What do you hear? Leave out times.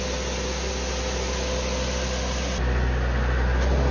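Mathieu MC110 compact street sweeper running, its engine humming steadily while the rotating side brushes sweep the ground.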